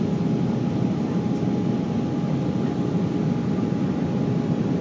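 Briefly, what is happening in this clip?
Airliner cabin noise in flight during the descent: an even, unbroken rush of the engines and airflow, with a thin steady whine above it.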